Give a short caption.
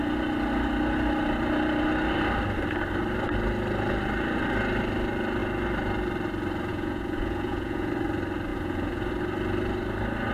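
1996 Yamaha Kodiak ATV's single-cylinder four-stroke engine running steadily as the quad rides along.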